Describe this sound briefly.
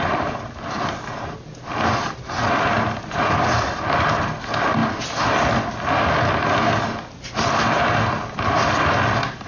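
Swivel turntable spinning under a canvas and pushed round by hand again and again.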